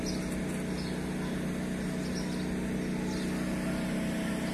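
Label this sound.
motor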